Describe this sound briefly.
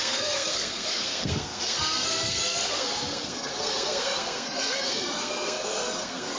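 Several 1:8 scale off-road RC buggies racing, their high-pitched motors buzzing and repeatedly rising and falling in pitch as they accelerate and brake around the track.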